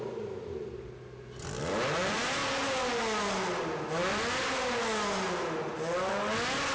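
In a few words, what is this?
car engine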